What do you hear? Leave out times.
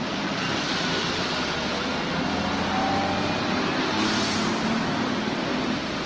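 Traffic on a rain-wet city street: a steady hiss of tyres on wet asphalt under a low engine hum.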